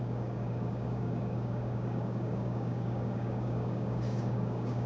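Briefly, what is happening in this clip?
Steady low hum of a small electric motor with a whirring haze.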